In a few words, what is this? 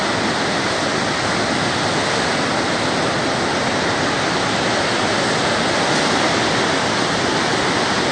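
ocean waves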